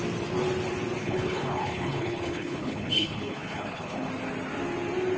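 Steady road-traffic noise, with faint held tones that shift in pitch now and then.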